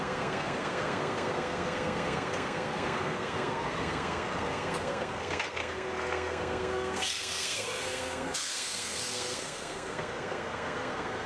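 Heavy diesel machinery running steadily, with two loud bursts of hissing air, the first about seven seconds in and the second right after it, each lasting about a second and a half.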